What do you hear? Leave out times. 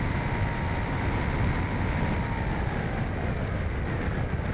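Electric motor and propeller of an AXN foam RC plane, heard through its onboard camera's microphone. The motor's whine falls away as it is throttled back, leaving a steady rush of air while the plane glides.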